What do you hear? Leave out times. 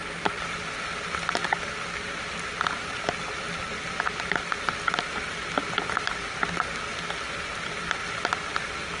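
Rain falling.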